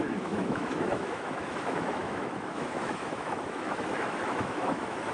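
Loud wind buffeting the microphone over the rushing wash of water along the hull of a tour boat moving slowly through brash ice.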